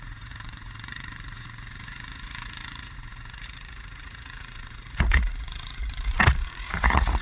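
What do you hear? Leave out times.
Quad bike (ATV) engine running.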